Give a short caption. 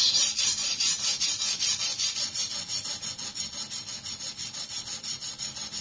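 A Fujiwara Maboroshi gyuto, Shirogami #1 carbon steel, being ground on a water-soaked Suehiro GC-3 #180 coarse whetstone. Each back-and-forth stroke of steel on the rough stone makes a noisy, gritty scrape.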